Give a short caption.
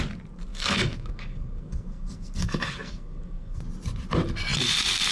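Kitchen knife slicing through a bunch of green onions on a wooden cutting board.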